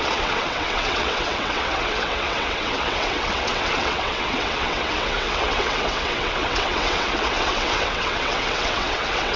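Small river rushing steadily over a shallow, broken riffle.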